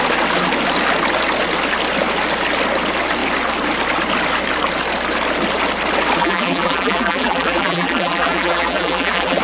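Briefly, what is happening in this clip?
Steady, even rushing noise with no distinct events, the kind given by running water or wind on an outdoor microphone.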